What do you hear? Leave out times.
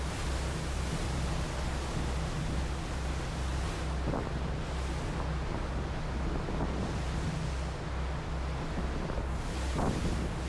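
Passenger ferry under way: the rush of its churning stern wake and wind buffeting the microphone, over a low engine drone with an even throb.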